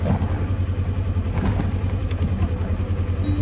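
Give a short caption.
Vehicle engine running steadily with a low, even hum, with scattered knocks and rattles over it.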